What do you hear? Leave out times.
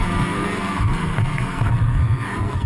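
Ski-Doo snowmobile engine running under load as the sled pushes through deep powder, its pitch rising and falling with the throttle.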